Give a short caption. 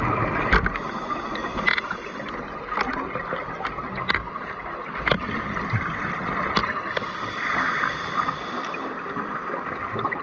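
Scuba diving underwater: bursts of bubbles gurgling from regulator exhalations.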